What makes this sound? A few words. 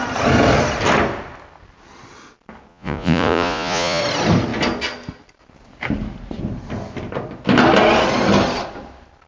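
impact driver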